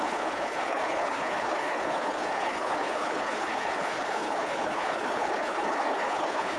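Class 37 diesel locomotive's English Electric V12 engine idling, a steady, even running sound with no change in pace.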